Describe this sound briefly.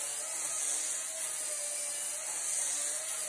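Einhell 36 V battery chainsaw running steadily as its chain shaves across the face of a wood slice to plane it flat: a motor whine that wavers slightly over a bright, continuous cutting hiss.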